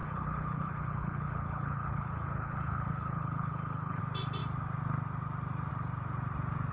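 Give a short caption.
Motorcycle engine running steadily at cruising speed, heard from on the bike, mixed with road and wind noise. The engine note holds nearly constant.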